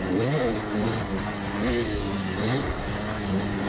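Yamaha YZ250X's 250 cc two-stroke single-cylinder engine revving under a riding throttle, its pitch rising and falling several times and holding steadier near the end.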